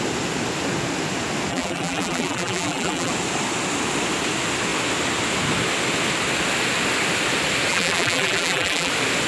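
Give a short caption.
Tad Yuang waterfall pouring over rock ledges close by: a steady, loud rush of falling water.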